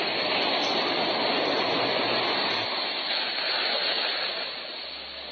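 Ocean surf: one wave of rushing noise swells over the first two seconds, then fades away.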